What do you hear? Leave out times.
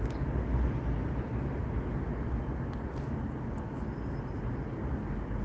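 Steady low rumble of outdoor background noise, with a few faint small clicks.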